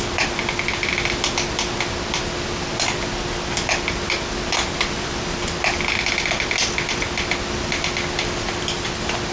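Hot glue gun working: scattered light clicks and taps as the trigger is squeezed and the nozzle is pressed against a servo on a foam rudder, with two short runs of rapid faint clicking. A faint steady hum sits underneath.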